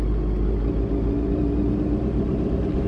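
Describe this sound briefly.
Motorcycle engine running steadily while riding, its note wavering and drifting gently up and down, over a heavy low rumble.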